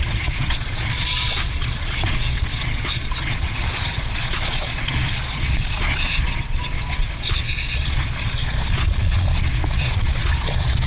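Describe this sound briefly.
Spinning reel being cranked against a hooked fish, its line roller making a scratching sound, with scattered sharp clicks. Water laps under a steady low rumble.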